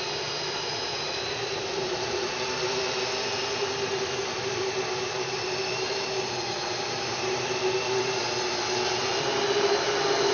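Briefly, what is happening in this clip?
Hexacopter's six 2836 750kv brushless motors spinning 12x4.5 propellers in flight, a steady buzzing whine with pitch that wavers slightly.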